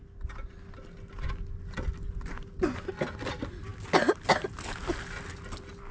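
Hollow concrete blocks being set onto a block wall: a run of knocks and scrapes of block on block, with two loud knocks close together about three and a half seconds in.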